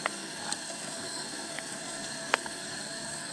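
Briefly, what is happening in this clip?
Steady hissing roar of a camp stove's cooking heat under the pot, with a few light clicks of utensils.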